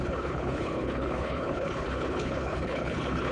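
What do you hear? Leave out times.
Motor scooter's engine running while riding along, its pitch shifting a little with the throttle.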